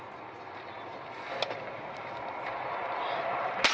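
Car driving noise heard from inside the cabin, a steady rush that grows louder, with a sharp click about one and a half seconds in and a sudden loud bang near the end.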